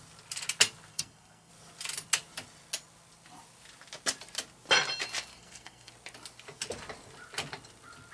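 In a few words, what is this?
torque wrench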